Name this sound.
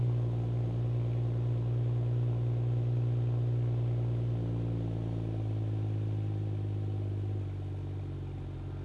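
car engine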